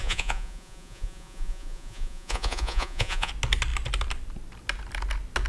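Typing on a computer keyboard: quiet clusters of quick keystrokes with short pauses between them.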